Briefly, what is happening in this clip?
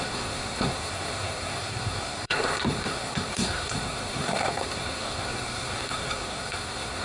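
Plastic case of a Canon LP-E6-type camera battery being pried open with a small hand tool: scattered sharp clicks and small cracks of plastic and tool, with handling noise.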